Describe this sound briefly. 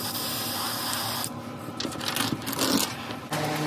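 Paper stencil handled with rustles and light taps.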